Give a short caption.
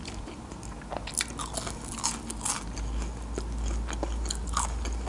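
Close-miked eating sounds: chewing.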